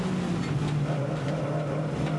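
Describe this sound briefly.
Engine of a stripped-out slalom race car heard from inside the bare cabin, driven hard: revs rising and falling through the corners.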